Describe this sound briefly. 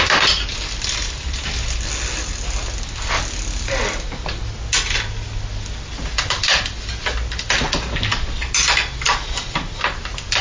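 Irregular metallic clinks and clicks of a wrench and bicycle chain as the rear wheel is set back in the frame to tension a chain that was too loose, over a low steady hum.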